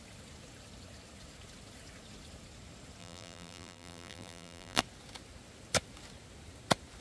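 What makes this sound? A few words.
knocks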